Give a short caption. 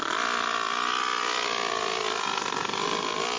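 Toyan FS-L200 two-cylinder four-stroke nitro model engine running in an RC truck as it is driven, its pitch rising and falling over and over as the throttle is opened and eased off.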